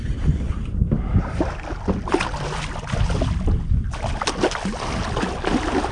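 A hooked redfish thrashing and splashing at the water's surface in several short spurts, over a steady rumble of wind on the microphone.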